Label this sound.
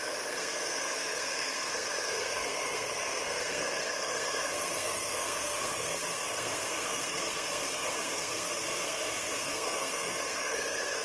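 hair dryer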